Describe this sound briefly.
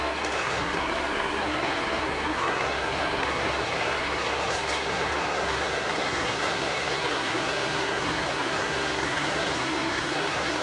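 Kioti CS2210 sub-compact tractor's 22 hp diesel engine running steadily at working speed, powering a rear-mounted 48-inch snowblower as it clears snow, with a steady whine over the engine.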